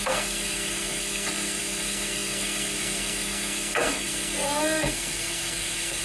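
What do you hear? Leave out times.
Dishes being washed by hand: scattered clinks and knocks of crockery and cutlery.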